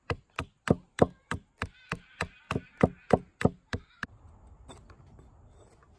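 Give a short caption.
Hand-held axe head chopping and knocking into wood on a chopping stump, splitting out a wooden wedge: a series of sharp woody knocks.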